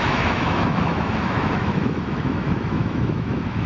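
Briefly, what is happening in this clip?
Boeing 757-200's twin jet engines running at close range.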